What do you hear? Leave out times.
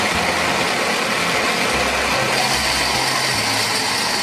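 Toy blender's small battery motor running steadily, with M&M candies tumbling and rattling around in its plastic jar.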